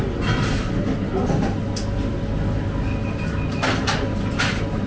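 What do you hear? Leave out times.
Restaurant room noise.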